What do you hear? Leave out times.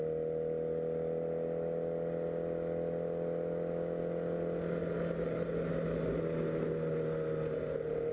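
Kawasaki Ninja ZX-10R SE's inline-four engine running at steady high revs under the rider, heard from onboard the bike. The engine note holds nearly level, dipping and rising slightly a few times through the bends.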